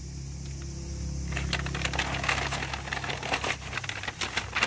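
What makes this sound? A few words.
paper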